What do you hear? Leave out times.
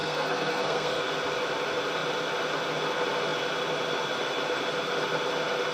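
Vertical milling machine spindle starting up and running steadily with a bevel cutter, cutting a bevel along the edge of a brass plate.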